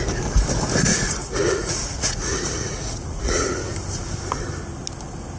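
A person breathing hard and scuffing against rock and soil while crawling through a tight cave passage, with a few small knocks of stone.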